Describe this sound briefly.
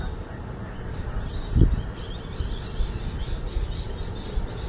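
Suburban outdoor ambience: many birds chirping and calling over a steady low background rumble.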